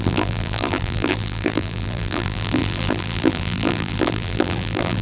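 Metal spatula scraping and clanking against a large flat iron wok as noodles are stir-fried, about two to three strokes a second over a steady sizzle. The sound drops out briefly near the end.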